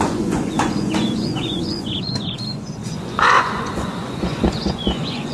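A few quick footsteps on stairs at the start, then birds outdoors: small birds chirping over and over, and a crow cawing once about three seconds in.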